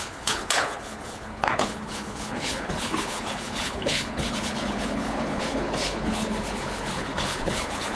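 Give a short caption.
Hands working hotteok dough on a flour-dusted wooden board: dough rubbed and pressed against the wood.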